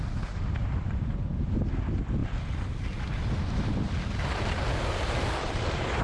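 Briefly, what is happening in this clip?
Heavy wind buffeting the microphone as the rider moves fast down the ski slope.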